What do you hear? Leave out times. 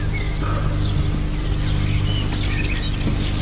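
Small songbirds chirping and calling, with a quick run of about six high notes early in the sound and scattered short chirps after, over a steady low hum.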